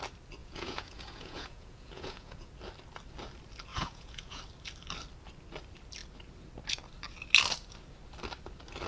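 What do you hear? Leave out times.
Close-miked crunching of Lay's potato chips being eaten: a handful of loud, crisp bites spread through, with quieter crunchy chewing between them.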